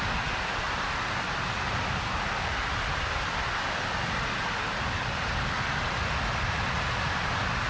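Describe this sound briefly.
Waterfall: a steady, even rush of falling water that does not change in level.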